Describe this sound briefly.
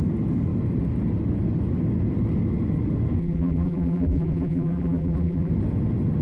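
Boeing 737 cabin noise on final approach, a steady engine drone and air rush with a faint whine.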